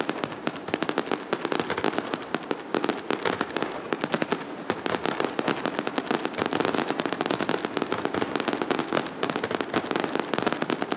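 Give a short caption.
Aerial fireworks display.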